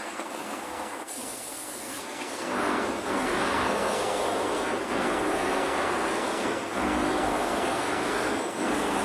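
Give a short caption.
Machinery of a concrete block-making plant running.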